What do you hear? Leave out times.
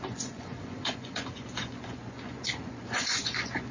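Close-miked eating: wet chewing, lip-smacking and sharp mouth clicks, irregular throughout, as a person eats spicy mutton curry and rice by hand. A faint steady low hum runs underneath.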